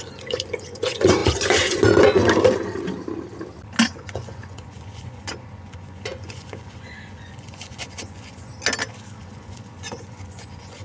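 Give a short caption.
Kitchen tap running into a bowl in a stainless steel sink while hands swish and rub leafy greens in the water, with louder splashes now and then.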